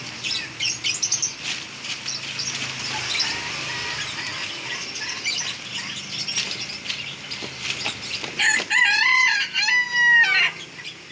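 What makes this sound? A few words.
rooster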